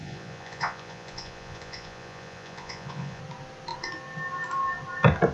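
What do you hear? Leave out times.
Computer mouse clicking: scattered light clicks.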